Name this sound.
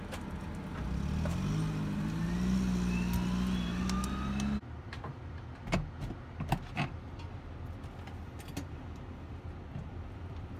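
cockpit boarding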